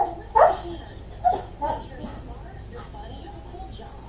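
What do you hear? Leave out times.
A dog barking and yipping.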